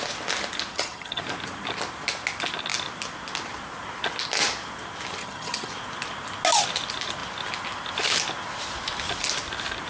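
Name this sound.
dog licking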